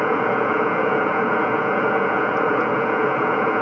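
Steady band-noise hiss from a Yaesu HF transceiver receiving on 10-metre upper sideband, played through an external Yaesu speaker, with no station on the frequency. A few faint steady tones sit inside the hiss.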